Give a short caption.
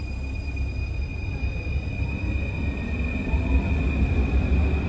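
Paris Métro train pulling out along the platform.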